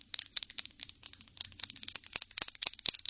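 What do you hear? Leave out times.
Fluffy makeup brush worked against the microphone.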